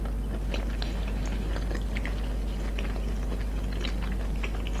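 Chewing of boiled beef tongue, picked up close: soft, scattered small clicks and mouth sounds.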